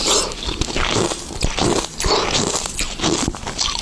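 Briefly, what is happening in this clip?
Close-miked biting and chewing of a clear block of ice: a continuous run of crisp cracks and crunches.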